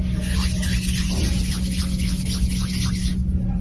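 Soft, brushing rub of hands rolling a small piece of moist clay into a ball between fingers and palm, fading out shortly before the end, over a steady low hum.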